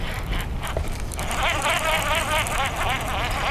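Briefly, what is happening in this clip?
Spinning reel cranked fast on a fishing rod.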